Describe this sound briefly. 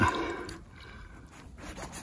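Water trickling and sloshing.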